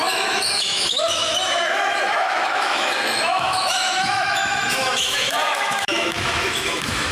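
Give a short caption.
Sound of a basketball game in a gymnasium: players' voices and calls overlapping throughout, with the ball bouncing on the hardwood court and scattered sharp knocks.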